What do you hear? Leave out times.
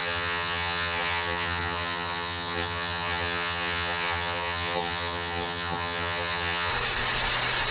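Turbocharged Toyota Avanza driving at speed: a steady engine hum over road noise.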